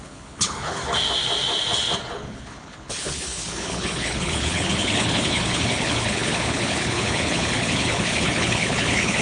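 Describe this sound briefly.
Toilet tissue and kitchen towel rewinding machine starting up. A short high beep sounds.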